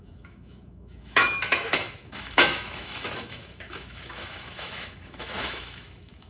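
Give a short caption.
Heavy steel bandsaw-stand plates clanking against each other and onto a workbench as they are unpacked, with packing paper rustling between the knocks.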